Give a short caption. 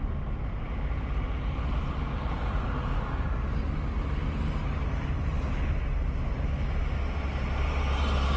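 Car driving along a city road, heard from inside the cabin: a steady low rumble of engine and tyres.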